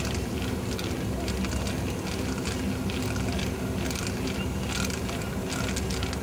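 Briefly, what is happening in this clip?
Fishing reel being cranked steadily on a fast lure retrieve: a low, even whirring with light irregular ticking.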